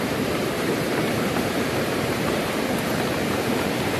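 A muddy, rain-swollen river flowing fast: a steady, even rush of water.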